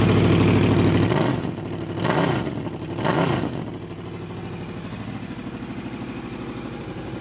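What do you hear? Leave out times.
Honda VFR800 V4 engine just started.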